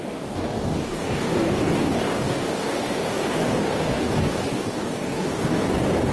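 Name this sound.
wind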